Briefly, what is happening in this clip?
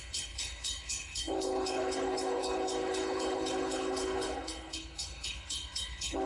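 A Union Pacific GE C45AH locomotive's horn sounds the grade-crossing signal.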